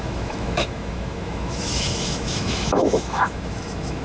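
Tasting glasses handled at a wooden bar. There is a small click about a second in, a soft breathy hiss around two seconds, and near three seconds a knock with a brief ring as a whiskey glass is set down on the wooden bar top.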